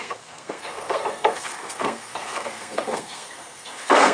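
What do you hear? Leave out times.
Hand stonework on a wall: irregular knocks of stone against stone and scraping in mortar.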